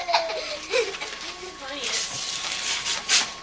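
Small children's voices: one gliding down in pitch at the start, then babbling and laughter, over the crinkle and tearing of wrapping paper.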